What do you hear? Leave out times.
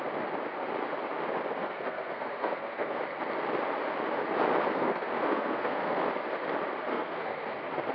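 Wind rushing over the microphone of a handlebar-mounted camera on a road bike moving fast on a descent.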